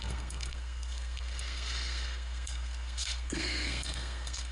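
A laptop LCD panel handled with gloved hands as it is tipped out of the lid and laid face down: a few light clicks and a brief rustle about three and a half seconds in.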